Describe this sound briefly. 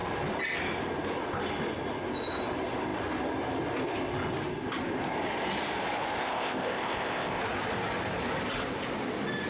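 Steady running noise of an ER2K electric multiple unit heard from inside the passenger carriage: the rumble of wheels on rail, with occasional knocks.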